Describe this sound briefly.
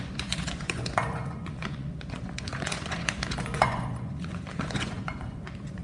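Plastic bag of dried shiitake mushrooms crinkling and rustling as it is handled and tipped, with light knocks of the dried caps dropping into a stainless steel bowl.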